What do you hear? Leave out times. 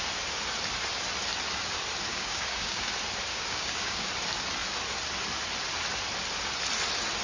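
A thin stream poured onto crumpled clear plastic wrap makes a steady, rain-like patter.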